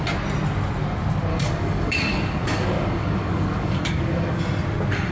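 Dining-room clatter: scattered sharp clinks of cutlery and crockery, the loudest about two seconds in, over a steady low hum and faint background voices.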